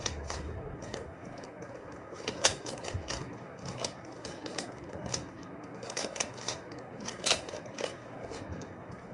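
Plastic 3x3 Rubik's cube being turned quickly by hand: a run of irregular clicks and clacks as the layers snap round, with two louder clacks, about two and a half seconds in and two-thirds of the way through.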